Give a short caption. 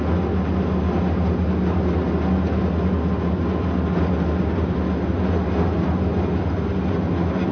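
Steady, loud drone of the sightseeing ship's engines under way, a constant low hum with a rushing noise over it.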